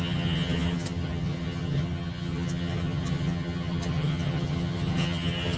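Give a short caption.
Steady rumble of a car's road and engine noise heard from inside the cabin while driving on a highway.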